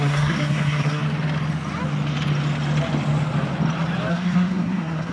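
Engines of vintage military vehicles, among them a Jeep, tanks and an armoured car, running in a slow procession: a steady, loud low drone.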